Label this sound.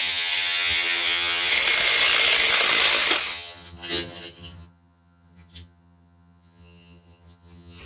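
ratchet wrench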